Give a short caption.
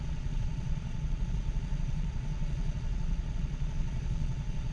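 Cessna 172P's four-cylinder Lycoming O-320 engine and propeller running steadily on final approach to landing, heard from inside the cabin.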